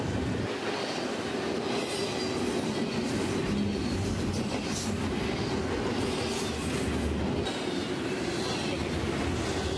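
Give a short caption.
Double-stack intermodal container train rolling past close by: a steady rumble and rattle from the well cars, with repeated clicks of the wheels over the rail joints.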